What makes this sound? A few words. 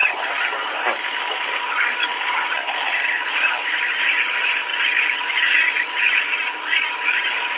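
radio audio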